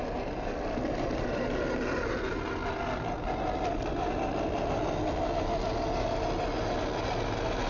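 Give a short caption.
Small RC crawler's electric motor and gearbox whirring as it drives over loose gravel, with tyres crunching on stones.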